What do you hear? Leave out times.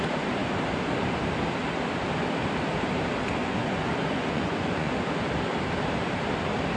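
Steady rushing roar of water pouring down a concrete dam spillway and churning into the river below.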